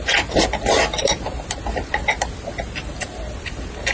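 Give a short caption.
Close-up eating noises: noodles slurped and chewed from a porcelain bowl, with chopsticks scraping and clicking against the bowl in short, irregular bursts.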